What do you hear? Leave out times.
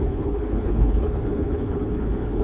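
Chevrolet Corvette Stingray's V8 engine running steadily as the car pulls away and drives off, a constant low engine drone with a steady hum above it.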